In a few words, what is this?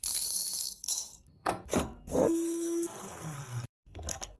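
food preparation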